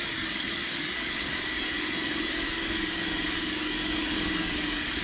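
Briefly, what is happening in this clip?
Power drill with a Forstner bit boring a hole through a plastic bucket.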